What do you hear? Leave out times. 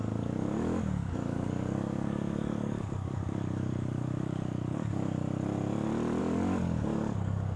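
Yamaha Scorpio trail bike's single-cylinder four-stroke engine under way on a rough dirt trail, its pitch rising and falling again and again as the throttle opens and closes, with a few short knocks.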